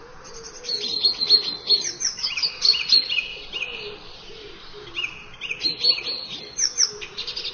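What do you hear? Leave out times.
Songbirds singing.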